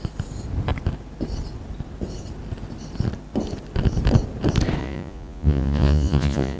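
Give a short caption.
Stylus drawing on the glass of an interactive touchscreen board: short scratchy strokes and light taps in irregular bursts as lines are drawn.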